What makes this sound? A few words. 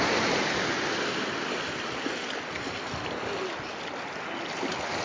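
sea waves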